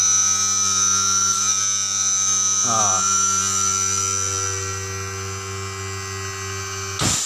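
A 2 HP inverter air-conditioner compressor running on its repaired inverter board, a steady electrical hum with a high whine over it. There is a short falling sweep partway through and a brief noisy burst near the end. The run shows the board now drives the compressor after its P1-error repair.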